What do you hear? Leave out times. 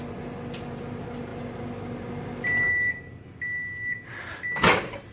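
LG over-the-range microwave oven: keypad beeps as it is set.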